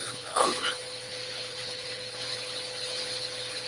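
A man's brief hesitant "um", then faint room tone with a thin, steady electrical hum.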